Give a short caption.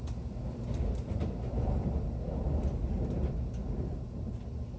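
ITX-Maum electric multiple-unit train running: a steady low rumble of wheels on rails with a faint steady hum over it and a few scattered clicks.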